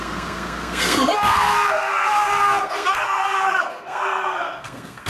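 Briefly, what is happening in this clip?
A steady low hum.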